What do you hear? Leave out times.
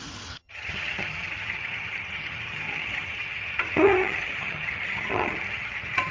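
Grated carrots frying in desi ghee in a steel pot, a steady sizzle with a metal spatula scraping and knocking against the pot as they are stirred: the bhuna stage, after the carrots' water has cooked off.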